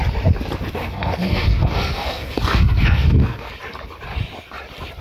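Several Rottweilers panting and breathing hard as they bite and tug on a bite pillow tied to a leash, with irregular low scuffling and tugging noises that are loudest about two and three seconds in.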